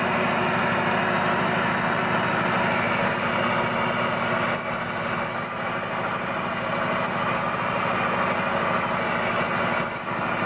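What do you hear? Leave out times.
1980 Kenworth truck's diesel engine running steadily under way, heard from inside the cab.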